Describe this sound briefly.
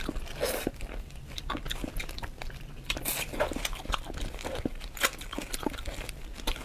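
A person biting and chewing on spicy braised rabbit head, with many small, irregular crunches and clicks.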